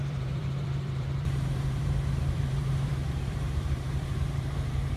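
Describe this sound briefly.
Helicopter in flight heard from aboard: a steady drone of rotor and engine with a strong, constant low hum.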